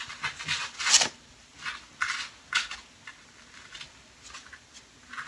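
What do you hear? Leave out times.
Kitten scratching and digging in cat litter, covering up after using the litter box: a run of short, irregular, faint scratchy rustles.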